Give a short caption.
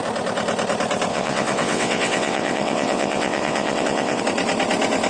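Small power weeder engine running steadily with a rapid, even pulsing beat as it pulls a four-disc harrow through the soil between crop rows.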